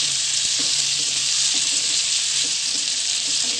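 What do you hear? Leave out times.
Chopped onion, tomato and capsicum sizzling in hot oil in a kadhai as they are stirred with a silicone spatula: a steady hiss with light scraping ticks from the spatula.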